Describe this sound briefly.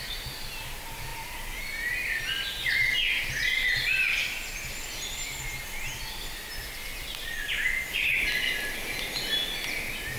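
Dawn chorus: several songbirds singing at once, short overlapping chirping and warbling phrases without a break, over a faint steady low background rumble.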